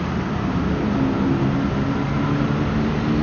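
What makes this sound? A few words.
traffic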